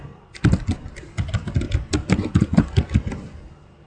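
Computer keyboard typing: a single keystroke at the start, then a quick, uneven run of keystrokes that stops a little past three seconds in.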